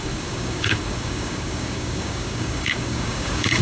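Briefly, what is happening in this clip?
A pendulum tapping against a computer screen.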